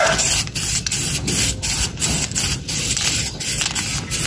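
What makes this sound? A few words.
rooster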